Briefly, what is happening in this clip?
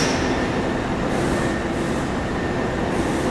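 Stone-sphere polishing and grinding machinery running with a steady grinding noise.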